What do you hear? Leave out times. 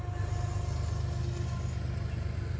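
CSX intermodal freight train at a grade crossing.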